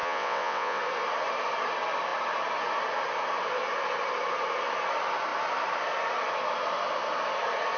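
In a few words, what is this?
hair dryer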